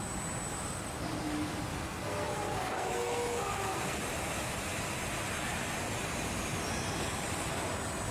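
Steady machine noise of an automated car-body line worked by industrial robot arms: a constant rumble and hiss, with a few brief whining tones at different pitches about one and a half to three and a half seconds in.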